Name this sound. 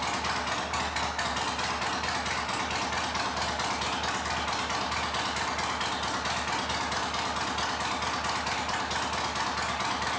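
motorcycle engine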